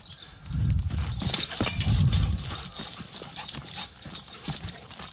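A dog sprinting on grass and dirt, its paws thudding on the ground in quick galloping footfalls, loudest in the first half.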